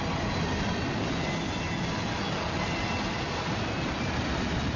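Double-stack intermodal well cars rolling past on steel wheels, a steady rumble and hiss mixed with heavy rain, with a faint high steady squeal from the wheels.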